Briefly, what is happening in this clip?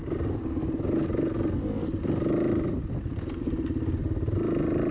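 Dirt bike engine ridden hard on a rough trail.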